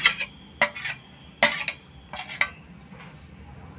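Steel kitchen utensils clinking: a string of short, sharp metallic clinks and taps over the first three seconds while chopped green chillies are tipped into a pressure cooker of greens.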